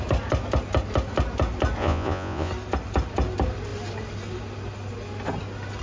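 Chinese cleaver chopping cucumber on a wooden chopping board: quick, even chops about five a second, with a short pause partway through, stopping about three and a half seconds in. A low steady hum runs underneath.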